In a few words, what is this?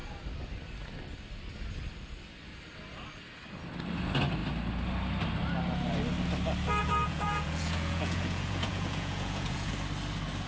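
road train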